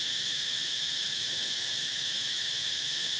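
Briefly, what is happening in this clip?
Steady chorus of forest insects: a continuous shrill drone that holds the same pitch and level throughout without a break.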